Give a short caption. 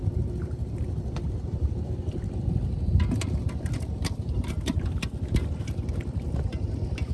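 Water splashing as carp thrash in shallow muddy water and in a water-filled aluminium pot while being caught by hand, over a steady low rumble.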